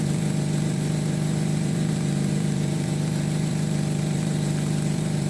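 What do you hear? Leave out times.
Stick welder arc running one long continuous bead with 7018 rod: an even crackling hiss over a loud, steady low hum.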